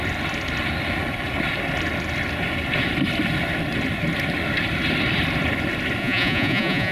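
Distant 060-DA (LDE2100) diesel-electric locomotive with a Sulzer engine running as it approaches slowly, a faint steady drone with a steady high whistle, the sound that gives this loco its nickname 'Fluieroasa' (the whistler). A few short sharp clicks cut in, the loudest about three seconds in.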